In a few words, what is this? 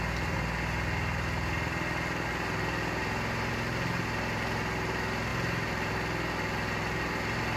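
motorcycle engine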